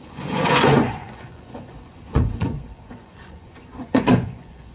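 Wooden cabinet being slid off a pickup truck's bed and set down: a rising scrape that ends in a bang about a second in, then a few hard wooden knocks about two and a half and four seconds in.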